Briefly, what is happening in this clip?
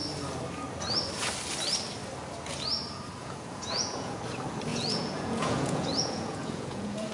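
A small bird calling.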